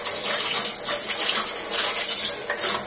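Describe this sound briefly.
Tap water running and splashing into a stainless steel sink as a plastic comb is rinsed and scrubbed with a toothbrush under the stream.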